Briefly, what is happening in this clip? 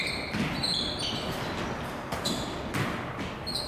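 Basketball game play on a hardwood gym court: the ball bouncing and striking, several sharp knocks, with short high squeaks of sneakers on the floor throughout. The sound rings in the large hall.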